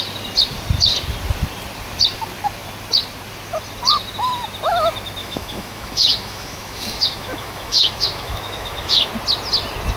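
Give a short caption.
Young border collie puppies making small whimpering sounds.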